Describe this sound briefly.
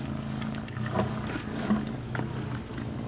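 Domestic cat purring steadily while being stroked, a low rumble that keeps going through the whole stretch, with a few faint clicks and rustles.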